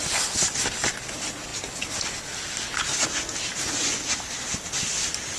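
A microfiber cloth wiping the screen and body of an iPod touch: faint rubbing and swishing, with scattered light clicks from fingers and the device.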